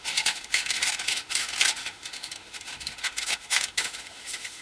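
Aluminium foil windshield crinkling, with light irregular metal clicks and taps, as it is fitted around a small gas canister stove.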